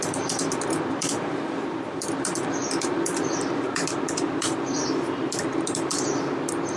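Computer keyboard typing: quiet, irregularly spaced key clicks over a faint steady background hum.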